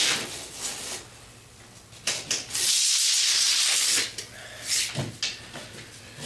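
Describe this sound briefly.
Scraping and rustling from a tape measure and hands working on a drywall sheet while it is measured and marked for cutting.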